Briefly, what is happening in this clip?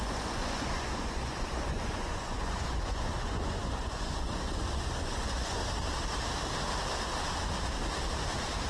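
Small surf waves washing through the shallows, with wind buffeting the microphone in a steady low rumble.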